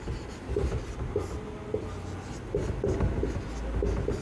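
Marker pen writing on a whiteboard: short, irregular squeaks as each letter stroke is drawn.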